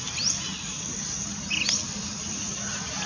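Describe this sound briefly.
Outdoor background noise with a steady low rumble, broken by a few short, high, rising chirps from small animals or birds.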